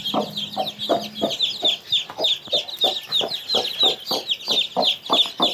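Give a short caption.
A brood of chicks peeping continuously and high-pitched, while a mother hen clucks steadily and low to them.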